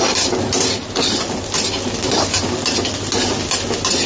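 Chopped onion, peanuts and green chillies sizzling in oil in a steel kadai, while a perforated steel spatula stirs them, scraping and knocking against the pan in repeated irregular strokes.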